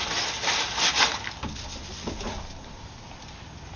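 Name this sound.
wheat straw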